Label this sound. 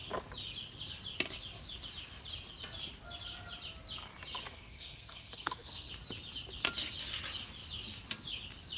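chirping animal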